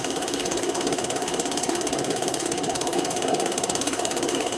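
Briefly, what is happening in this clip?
Film projector running steadily: a faint, even mechanical running sound with a steady hum and no change throughout.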